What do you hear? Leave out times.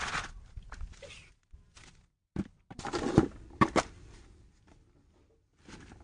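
Loose garden soil pouring from a plastic basin and being handled, with knocks and rustling in several bouts.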